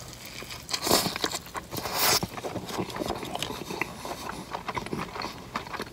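Close-up biting into a roast beef sandwich and chewing it, soft and wet, with two louder noisy bursts about one and two seconds in.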